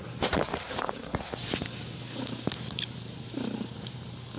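Domestic cat purring steadily while being stroked. Sharp clicks and rustles from handling come over it, the loudest about half a second in.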